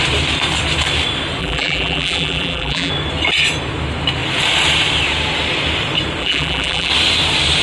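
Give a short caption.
Steel spatula scraping and tapping on an iron tawa while a thepla is pressed and turned in oil, over a steady sizzle of the oil frying. Sharp metal clicks come at irregular moments.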